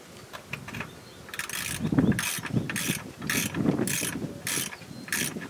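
Socket ratchet clicking in a run of about seven short strokes, starting near one and a half seconds in, as the oil drain plug is tightened back into the bus's oil pan.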